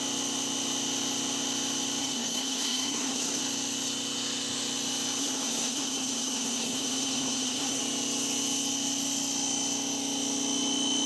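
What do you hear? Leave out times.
Electric pressure washer running steadily, its motor and pump giving a constant whine, while the high-pressure water jet hisses against a radiator core.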